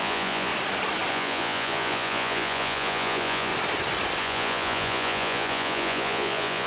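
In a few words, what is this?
water spray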